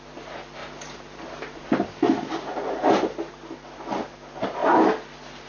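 Laundry being handled and loaded into a front-loading washing machine's drum: irregular rustles and soft knocks, the loudest about two and a half seconds in and again about four and a half seconds in, over a faint steady hum.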